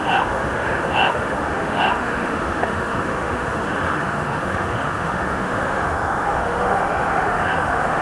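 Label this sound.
crow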